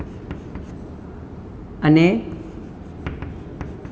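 Chalk writing on a chalkboard: irregular light taps and scratches of the chalk as a word is finished and an arrow drawn.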